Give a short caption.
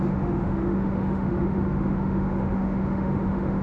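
Steady cabin noise inside a Boeing 737 in flight: the constant rush of engines and airflow with a steady low hum.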